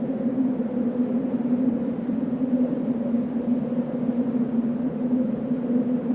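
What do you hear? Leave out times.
A steady low droning hum over a hiss, holding two tones.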